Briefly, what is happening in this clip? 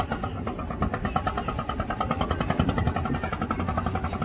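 Small fishing boat's engine running steadily, with a fast, even firing rhythm.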